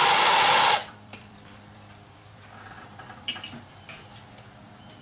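Small propane hand torch burning with a steady hiss, heating a rust-seized brake line nut to free it. The torch cuts off suddenly about a second in, leaving a few light metal clicks and clinks.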